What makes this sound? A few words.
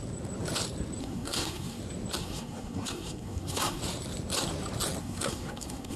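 grass cutting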